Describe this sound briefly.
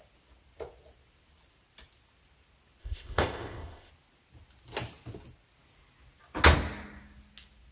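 Metal tools being handled on a steel-topped workbench: a socket lifted out of a toolbox drawer and parts moved and set down, heard as scattered clicks and knocks.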